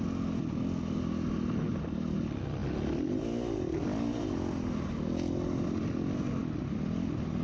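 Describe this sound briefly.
Dirt bike engine being ridden hard along a sandy trail, its note rising and falling again and again with the throttle and gear changes.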